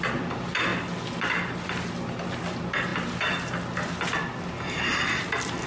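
Hands kneading and mixing a wet chopped-shrimp mixture on a ceramic plate: soft, irregular squishing strokes.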